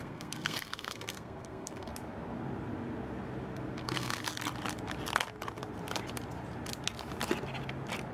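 Clear plastic sleeve crinkling as it is handled and pulled open, in bursts about a second in and again around four to five seconds, with a few light clicks near the end.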